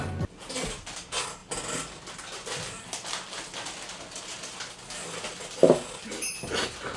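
Ice cubes clinking in a glass of water as it is picked up and handled, among light clinks of dishes and tableware on the table.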